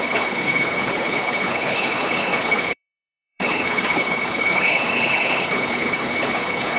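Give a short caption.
Steady noise with a constant high whine.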